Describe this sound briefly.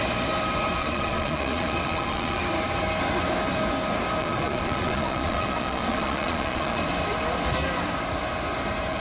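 Steady whine from an airliner at the gate, with several held tones over a low drone, as a pushback tug moves it back from the jet bridge.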